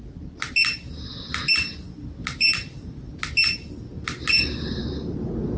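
A smart ceiling fan's receiver beeping five times, about once a second, each a quick double beep answering a press on its handheld remote. Near the end the whoosh of the spinning DC-motor fan's blades grows steadily louder as the fan speeds up.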